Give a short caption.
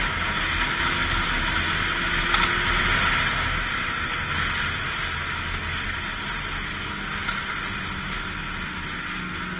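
Snowmobile engine running under way at trail speed.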